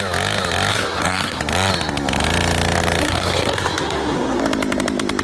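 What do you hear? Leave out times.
Oshima 2PS earth auger's 54 cc two-stroke engine running at high speed while the 200 mm auger bit drills a hole in soil.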